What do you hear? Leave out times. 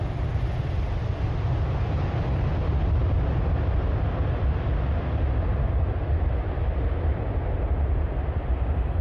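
Boeing 747-400F freighter's four jet engines and airframe rolling out along the runway just after touchdown: a loud, steady, deep rumble with a hiss above it.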